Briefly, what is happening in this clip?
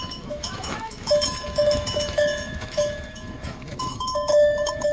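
Livestock neck bells on a flock of goats and sheep clinking and ringing irregularly.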